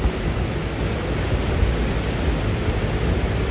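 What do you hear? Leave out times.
Steady rushing of water in a mountain stream.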